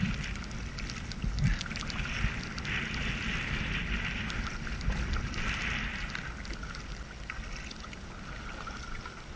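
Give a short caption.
Kayak paddle strokes.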